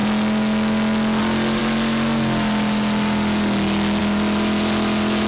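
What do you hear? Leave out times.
A car's engine is held at high, steady revs during a burnout, very loud from inside the car.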